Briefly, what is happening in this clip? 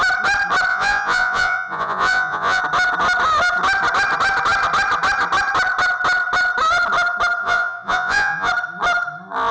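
Buck Gardner Canada Hammer polycarbonate short-reed goose call blown by hand, imitating Canada goose honks and clucks.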